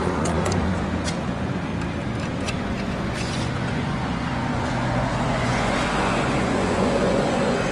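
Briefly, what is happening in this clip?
Yamaha 125ZR's two-stroke single-cylinder engine running steadily at idle, its low hum shifting slightly in pitch, with occasional light clicks.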